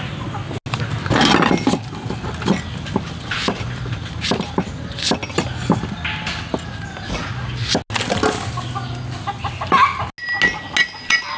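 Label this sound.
chopping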